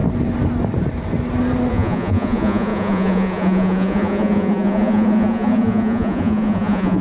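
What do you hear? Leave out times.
Sports car engine working through a tight cone course: its note wavers through the turns, sinks as the car slows.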